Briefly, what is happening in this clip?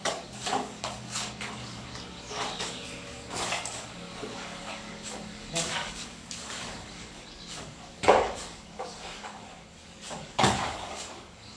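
Hand plastering of a concrete block wall: wet cement mortar slapped onto the wall from a pan, with irregular knocks and scrapes as the pan is refilled from the mortar pile.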